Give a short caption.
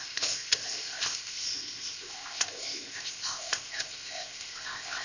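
A metal spoon stirring a thick chicken and potato stew in a nonstick frying pan, scraping through the sauce and knocking sharply against the pan several times over a steady hiss.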